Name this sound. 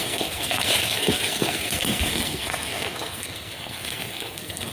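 rustling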